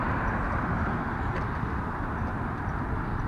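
Road traffic passing on a street, a steady wash of tyre and engine noise, with wind buffeting the microphone in a ragged low rumble.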